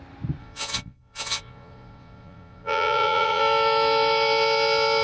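Two short bursts of noise, then about three seconds in a train horn sounds one long, steady blast of about three seconds, several tones held together as a chord.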